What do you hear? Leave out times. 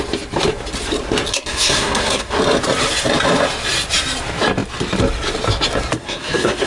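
Steel mounting plate carrying the engine and transmission control computers being wrestled out from under the dashboard: irregular rubbing and scraping against carpet and trim, with a few sharp metallic knocks.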